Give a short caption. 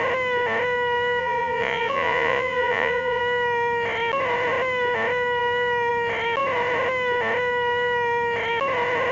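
A man's loud, nasal, high-pitched 'eeeeh' shriek, held on one steady pitch.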